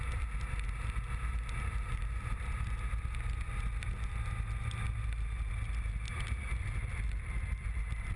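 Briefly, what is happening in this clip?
Honda VFR750 motorcycle's V4 engine running steadily under way over a heavy low rumble of wind and road noise. Its pitch drifts slowly down.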